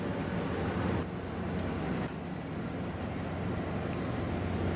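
Steady rushing background noise of a working kitchen, with no distinct clatter or speech.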